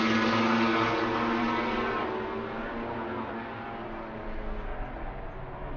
british motorcycle grand prix 2022 ... moto grand prix free practice one ... zoom h4n pro integral mics ... on mini tripod ...
West Northamptonshire, England, United Kingdom, 5 August 2022